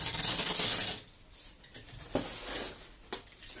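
Makedo roller, a small toothed wheel, rolled under pressure along corrugated cardboard, perforating a score line for a fold. It gives a ratchety scrape for about the first second, then fainter rubbing and a single click.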